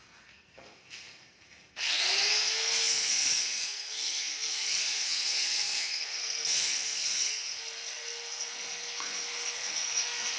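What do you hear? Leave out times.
A brief knock.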